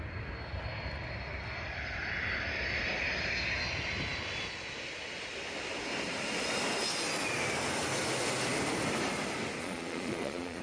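Boeing 767's twin turbofan engines passing low overhead on final approach to land: a steady jet noise with a whine that slides down in pitch as the plane goes by, swelling to its loudest, with a high hiss, about seven to nine seconds in.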